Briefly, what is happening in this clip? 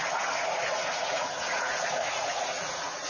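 Hypertherm Powermax 65 plasma torch cutting 1/8-inch aluminum on a CNC table, a steady rushing hiss.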